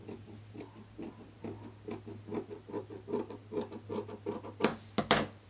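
Yellow-handled fabric scissors snipping through two layers of thin fabric in a quick, steady run of short cuts. A little after four and a half seconds in come a few louder sharp clacks, the scissors being laid down on the wooden table.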